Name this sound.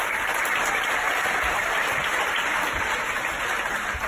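audience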